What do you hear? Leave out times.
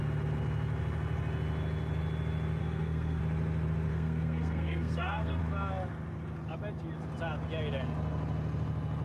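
Heavy diesel semi-truck engine pulling steadily, heard from inside the cab.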